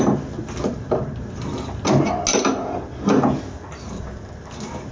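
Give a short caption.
Split die in a hand-turned tailstock die holder cutting a thread on a stainless steel stud in a lathe: irregular metallic clicks, clinks and scrapes as the bar is worked round in short strokes.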